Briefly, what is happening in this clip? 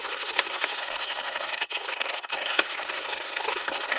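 Panel hand saw cutting through an oak rafter with steady rasping strokes.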